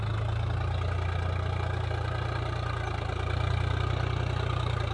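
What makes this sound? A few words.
tractor engine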